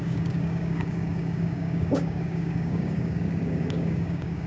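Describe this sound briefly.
An engine idling with a steady low hum, with a few faint clicks over it.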